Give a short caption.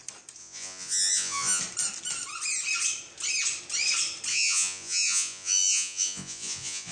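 Squeaky tennis balls squeaking again and again in clusters of quick squeaks as a Scottish terrier bites and chews them.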